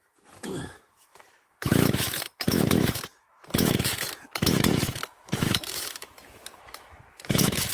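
Poulan 3314 33cc two-stroke chainsaw being pull-started again and again, about six quick pulls on the recoil starter that crank the engine without it catching into a run. The saw pulls hard, with a lot of compression.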